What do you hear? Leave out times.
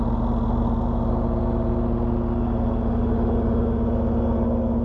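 Massey Ferguson 168 tractor's four-cylinder diesel engine running steadily at a constant speed.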